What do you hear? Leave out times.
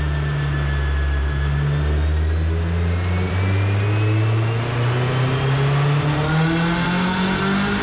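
Turbocharged K20Z3 four-cylinder engine of a 2008 Honda Civic Si running on a chassis dyno, its revs rising and falling, with a high whine that climbs and dips alongside.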